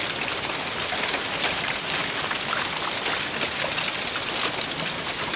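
Steady rain on a car's roof, heard from inside the car, a constant hiss dotted with many small drop taps.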